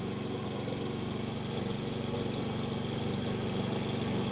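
Oleo-Mac petrol walk-behind lawn mower engine running at a steady speed while the mower is pushed across the grass.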